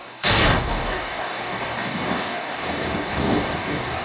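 A single sharp thud about half a second in that dies away within half a second, followed by low steady background noise.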